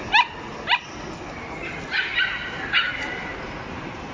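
Puppies yipping: about five short, high yips, two within the first second and three more around two to three seconds in, over a steady background hubbub.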